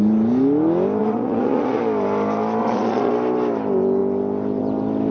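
McLaren 12C's twin-turbocharged V8 accelerating hard as the car passes and pulls away. Its pitch climbs, drops at an upshift about two seconds in, climbs again and drops at a second upshift about four seconds in, then holds fairly steady.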